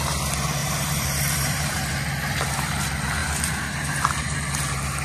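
John Deere 5100M tractor's diesel engine running steadily, a low, even hum that holds its speed.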